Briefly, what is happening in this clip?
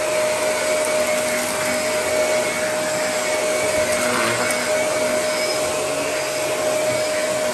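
Shark Navigator upright vacuum running steadily as it is pushed over carpet, with a steady motor whine at one pitch. It is a test run after its clog was cleared, and it runs normally.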